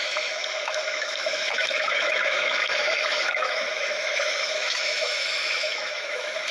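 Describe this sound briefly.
Scuba breathing heard underwater through a regulator.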